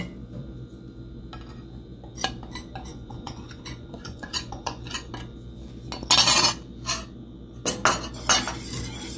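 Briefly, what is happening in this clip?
Wire balloon whisk clicking and scraping against the sides of a metal pot while stirring liquid atole.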